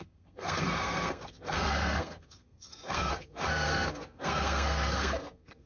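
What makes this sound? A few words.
sewing machine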